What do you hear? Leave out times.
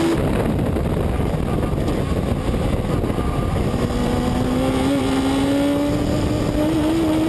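Reynard Inverter sports racing car's engine heard onboard at race pace: the revs climb again and again through the gears, stepping back at each quick upshift.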